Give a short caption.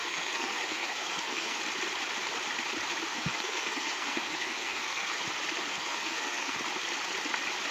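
A small stream falling over rocks in a little cascade, splashing steadily with an even rush of water.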